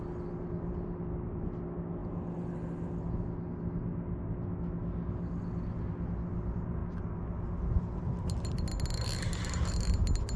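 Steady low wind rumble over a faint steady hum. About eight and a half seconds in, a quick run of sharp clicks begins.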